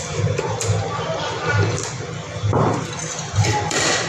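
Cutlery on a ceramic plate while eating noodles: one sharp clink with a short ring a little past halfway, and a louder brief noisy burst near the end, under faint talk.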